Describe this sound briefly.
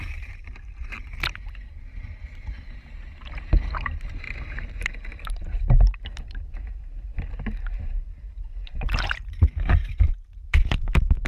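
Water sloshing and gurgling around a waterproof action camera as it is dipped into a river and held under the surface.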